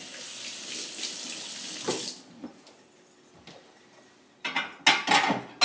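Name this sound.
tap and dishes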